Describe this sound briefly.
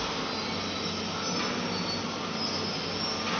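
John Deere tracked excavator's diesel engine running steadily under load with a wavering whine, while its bucket tears at a brick wall.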